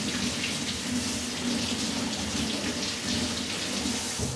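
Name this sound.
water tap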